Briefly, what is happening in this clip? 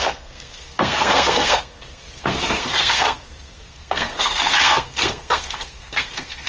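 A hand tool scraped across a surface in repeated, irregular strokes during tiling work.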